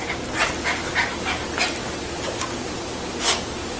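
A small dog playing with a cat toy: a quick, irregular series of short scuffs and snuffs, with one louder sound about three and a half seconds in.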